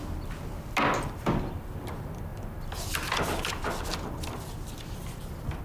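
Small knocks and clicks of objects handled on a wooden table: a sharp knock about half a second in, a lighter one just after, then a cluster of light clicks and taps a couple of seconds later, over quiet room tone.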